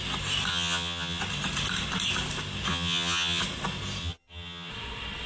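Spatula blade scraping and ticking irregularly against the inside wall of a metal cake tin as it is run around the edge to loosen the baked cake. It stops abruptly about four seconds in, leaving faint room noise.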